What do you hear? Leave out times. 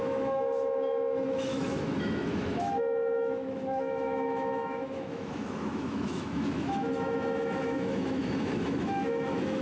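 A multi-chime diesel locomotive horn sounds three long blasts.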